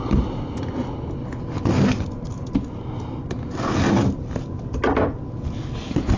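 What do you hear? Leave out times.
Cardboard boxes scraping and bumping against each other and against the cardboard case as sealed hobby boxes are pulled out: a scattering of short scrapes and knocks.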